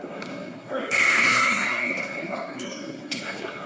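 Gym scoreboard horn sounding during a stoppage, starting about a second in, loudest for the first half second, then carrying on more quietly until it cuts off just past three seconds.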